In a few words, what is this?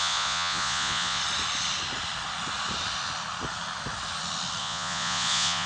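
turboprop aircraft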